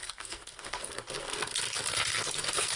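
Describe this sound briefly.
Clear plastic packaging crackling and crinkling as an action figure is pulled out of its tray and plastic bag.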